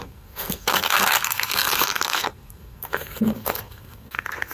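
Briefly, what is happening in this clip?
Plastic candy wrapper crinkling as it is handled and squeezed into a small pouch.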